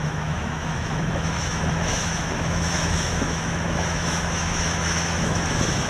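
Small boat's outboard motor running steadily, with wind buffeting the microphone and water rushing past.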